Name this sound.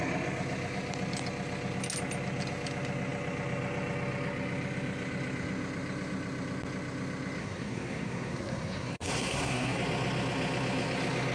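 excavator engine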